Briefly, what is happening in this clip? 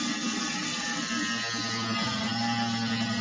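Corded Makita angle grinder with a cut-off disc spinning up.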